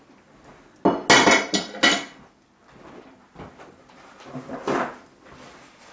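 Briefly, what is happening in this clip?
Plates and metal serving utensils clattering as dishes are handled.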